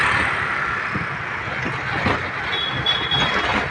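Ride inside an open-sided auto-rickshaw in motion: steady road and wind noise, with several knocks and rattles from the cab after about two seconds and a brief high squeal about three seconds in.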